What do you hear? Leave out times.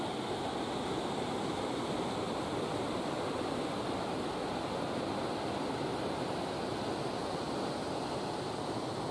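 Multi-tiered waterfall pouring over stepped rock ledges.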